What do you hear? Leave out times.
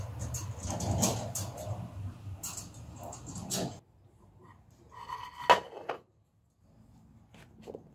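A pet rabbit grunting in agitation while being stroked, in short bursts between rustling handling noises.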